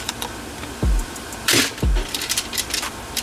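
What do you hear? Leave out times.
Aluminum foil lining a baking pan crinkling and rustling as raw chicken pieces are handled and laid on it, in irregular short crackles and clicks.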